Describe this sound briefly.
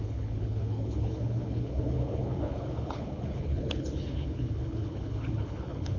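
Outdoor air during snowfall: a steady low rumble, like wind on a phone microphone.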